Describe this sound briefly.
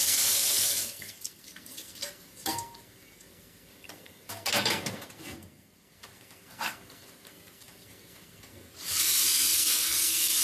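Kitchen tap running onto a pan in a stainless steel sink while it is rinsed, in two spells of steady rushing water.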